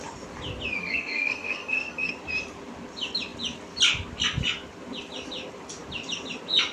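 Young chicken calling: one wavering high peep, then quick clusters of two to four short, high chirps.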